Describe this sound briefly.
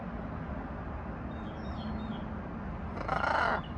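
Wild songbirds chirping in their evening chorus: short high falling chirps in little runs of three or four, repeated several times over steady background noise.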